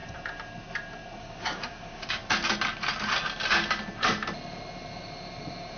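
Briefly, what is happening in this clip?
Cassette deck being operated by hand: a string of sharp mechanical clicks and clunks as the power switch is pressed, the cassette is pushed into the tape well and the keys and knobs are worked, over a low steady hum.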